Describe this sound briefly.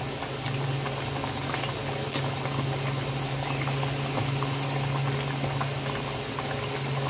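Meat curry gravy boiling hard in a wok.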